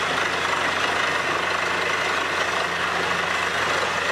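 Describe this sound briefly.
Truck-mounted borewell drilling rig running steadily while drilling, with a continuous rush of air and muddy water blowing cuttings out of the borehole over a low steady engine hum.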